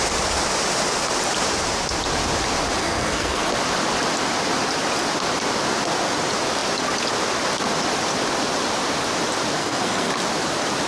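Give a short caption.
Small waves lapping at a rocky lakeshore.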